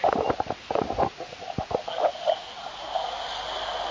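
Handling noises: a run of short knocks and rustles in the first second and a half, then a few scattered clicks, over steady street background noise.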